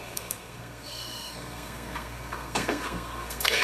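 A few sharp computer mouse clicks, a pair about half a second in and more near three seconds, over a steady low hum. There is a short faint chirp about a second in and a brief louder noise just before the end.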